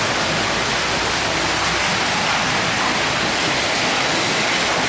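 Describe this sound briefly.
Heavy rain falling steadily on a waterlogged street and shop roofs: a dense, even hiss that keeps up without a break.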